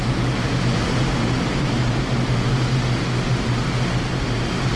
hilltop underneath big antenna array recorded in the wind shadow of a building, wind force S 29km/h
Cerro Sombrero was founded in 1958 as a residential and services centre for the national Petroleum Company (ENAP) in Tierra del Fuego.
Primavera, Región de Magallanes y de la Antártica Chilena, Chile